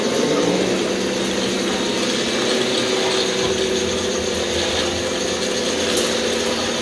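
Electric motors and gearing of an RC scale wheel loader with a sweeper brush, running in a steady geared whine. The pitch rises as it spins up in the first second, then holds.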